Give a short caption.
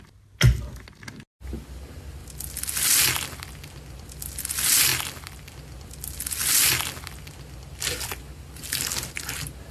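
Slime being squished and kneaded by hand.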